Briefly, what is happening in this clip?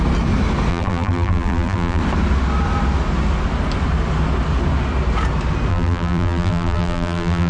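Steady low rumble of street traffic.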